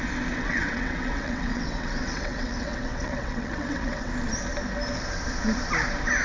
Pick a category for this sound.
Soundscapes > Nature